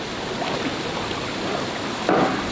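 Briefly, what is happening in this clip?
A steady hiss of water, like rain or a running stream, with rustling and knocks as collapsible nylon-mesh fish traps are handled and shaken out.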